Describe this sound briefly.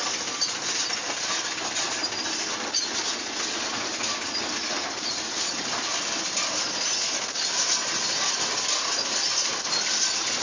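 Claas Bubi S small square baler running empty on its first test run after an overhaul, its pickup and drive mechanism clattering and rattling steadily with a stream of small metallic clicks.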